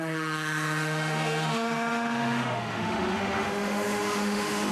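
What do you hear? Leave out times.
Rallycross race cars' engines running hard on the track, with more than one engine audible at once.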